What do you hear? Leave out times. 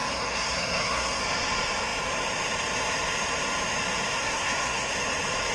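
MAP gas torch burning with a steady hiss against a boat propeller's hub, heating it to loosen the propeller on its shaft.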